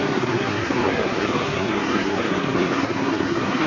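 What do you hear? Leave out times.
Outboard motor of a coaching launch running steadily at an even pitch, a constant hum over a wash of noise.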